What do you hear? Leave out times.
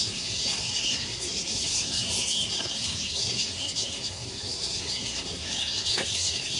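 Dense chorus of many birds calling at once, high chirps and twitters overlapping continuously.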